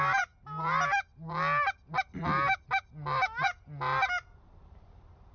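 Hand-held goose call blown in a rapid run of about eight Canada goose honks and clucks, each breaking from a low note up into a high one, stopping about four seconds in.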